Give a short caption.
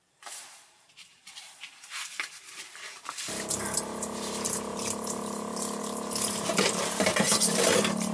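Water running from a small sink tap with a steady hum underneath.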